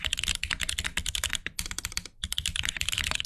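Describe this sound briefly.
Fast, continuous typing on a Geonworks F1-8X tenkeyless custom keyboard with lubed Gateron Clear linear switches on a gasket-mounted aluminium leaf-spring plate: a dense run of keystroke clacks, with a couple of brief pauses.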